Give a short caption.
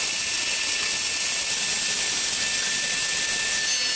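Benchtop electric jointer running with a steady high whine as its cutterhead planes pine 2x4 boards in repeated passes.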